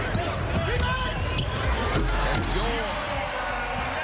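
Live basketball game sound in an arena: the ball bouncing on the hardwood court, short sneaker squeaks, and a steady crowd murmur under it all.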